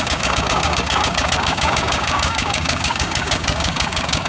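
Petter diesel engine running with a steady, rapid exhaust beat of about eight beats a second while belt-driving a heavy wheat thresher. It is labouring under the load and running slow, which the men put down to the engine being too small for the thresher.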